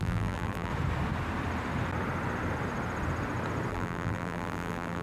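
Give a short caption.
Outdoor ambience.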